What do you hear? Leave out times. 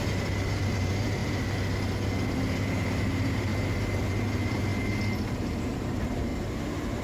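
Heavy truck's diesel engine and cab noise heard from inside the cab while driving: a loud, steady drone with road rumble whose note shifts a few times.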